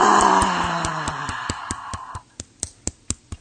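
A woman's long voiced sigh, loud at first, then falling in pitch and fading out over nearly three seconds. Under it, a steady rhythm of fist taps on her chest, about four a second, goes on after the sigh ends.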